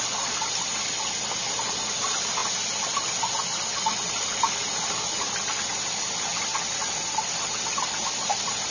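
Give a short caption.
Kitchen tap running into a stainless steel bowl of water while lion's mane mushrooms are rinsed by hand.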